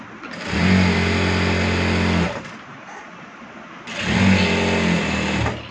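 Zoje industrial lockstitch sewing machine stitching a seam in two steady runs of about two seconds each, with a short pause between them while the fabric is repositioned.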